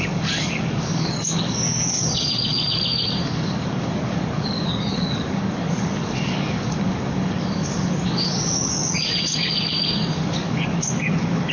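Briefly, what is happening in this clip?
Birdsong: sharp high chirps and a short buzzy trill.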